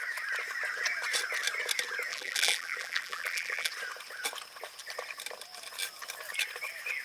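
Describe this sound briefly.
Animal calls.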